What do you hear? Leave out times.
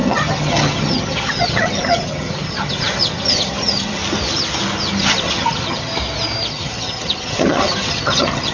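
Chickens clucking in the background with many short, thin chirps, and a few sharp knocks on a metal tabletop as young monkeys scramble over it.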